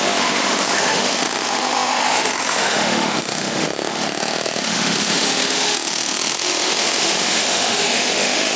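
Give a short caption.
Racing lawn mowers' small engines running hard at full throttle, several at once, their pitch rising and falling as they rev up and down through the corners.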